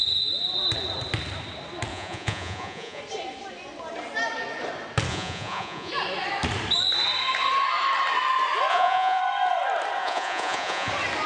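A referee's whistle blows twice, a steady shrill blast of about a second at the start and a shorter one about six and a half seconds in. In between, the volleyball is struck with a couple of sharp smacks. Players' calls and spectators' voices run throughout.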